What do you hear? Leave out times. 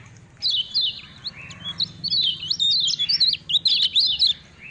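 Lombok yellow white-eye (kecial kuning) giving its repeated sharp 'ciak ciak' calls.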